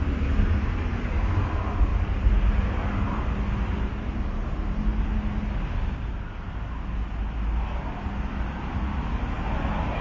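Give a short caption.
City street traffic: cars passing with a continuous low rumble and tyre noise.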